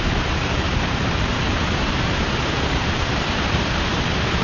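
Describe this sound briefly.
Steady rush of a high waterfall heard close up: a dense, even hiss with a deep rumble under it.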